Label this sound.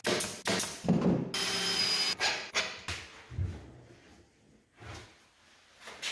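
impact driver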